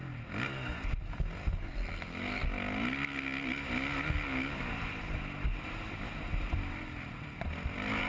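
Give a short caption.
Motocross bike engine, heard from the rider's position on the track: the revs climb and drop again and again as the rider throttles on and off through the ruts and corners. There are scattered knocks and rattles from the bike over bumps.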